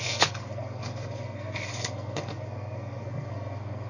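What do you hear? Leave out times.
Trading cards and plastic card holders being handled: a few soft clicks.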